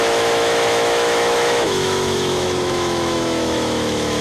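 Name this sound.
car engine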